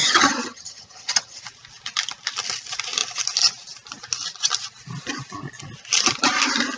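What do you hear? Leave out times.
Trading card pack wrapper crinkling and tearing as it is opened and crumpled by hand, in irregular bursts with short pauses, along with cards being handled and set down on a table.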